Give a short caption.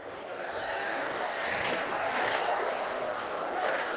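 Mitsubishi F-2B fighter's General Electric F110 turbofan jet engine running as the aircraft taxies.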